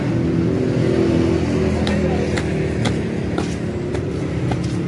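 An engine running steadily, with sharp clicks about twice a second from about two seconds in.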